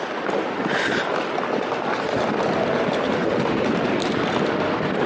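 Hard wheels of a rolling suitcase rattling continuously over stone paving tiles as it is pulled along at walking pace.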